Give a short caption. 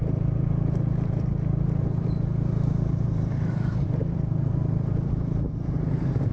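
Motor scooter riding along a dirt road at a steady speed: the small engine running with wind and road noise mixed in.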